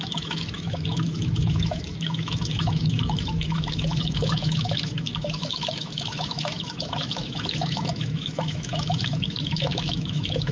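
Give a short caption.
Steady trickling of running water, with a low steady hum underneath.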